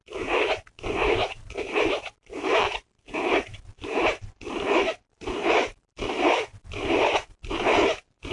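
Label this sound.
fingernail scratching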